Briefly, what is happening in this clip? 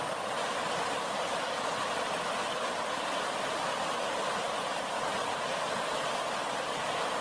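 Fast-flowing floodwater rushing past submerged trees and bushes: a steady, unchanging rushing noise.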